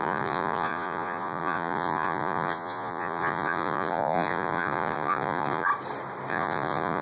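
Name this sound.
dog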